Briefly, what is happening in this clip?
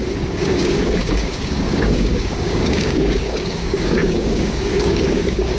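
A rowing shell moving through water, with wind rumbling on the deck-mounted microphone and water rushing along the hull. Occasional faint clicks come through.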